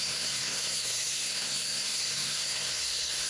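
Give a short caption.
Handheld angle grinder grinding a steel plate: a loud, steady hiss of the disc on metal over the motor's whine.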